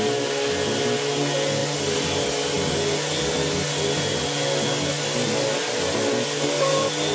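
Electric random orbital sander running steadily while sanding a flat wooden panel.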